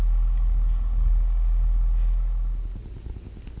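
Steady low wind rumble on the microphone, which stops with a cut about three seconds in. A high, steady pulsing insect trill comes up just before the cut and carries on.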